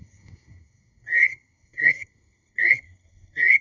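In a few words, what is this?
whistle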